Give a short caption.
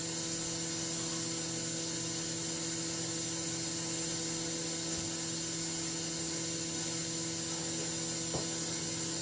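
Steady electrical hum with a constant hiss and no other sound: the noise floor of a silent film's transfer, with no soundtrack.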